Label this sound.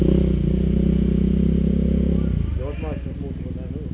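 motorcycle engine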